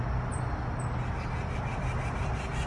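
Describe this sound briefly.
Steady outdoor background noise, a low rumble and hum like distant traffic, with faint short bird chirps here and there.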